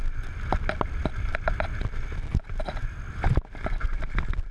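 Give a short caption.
Canyon Torque FRX downhill mountain bike descending a rough gravel trail: wind buffeting the action-camera microphone over tyre noise on loose stones, with a constant stream of rattles and knocks from the bike frame, chain and suspension.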